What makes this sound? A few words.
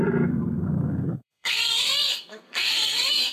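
camel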